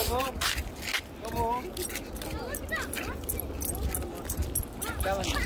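Footsteps of someone walking in sandals over a dirt path and pavement, with the rustle of a handheld phone, short bits of voices in the background and one sharp click about a second in.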